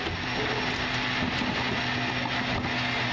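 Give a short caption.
Garbage truck's diesel engine running steadily at the curb.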